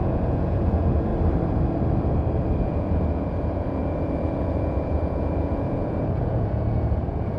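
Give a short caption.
Ducati Diavel V4's 1158 cc V4 engine heard on board.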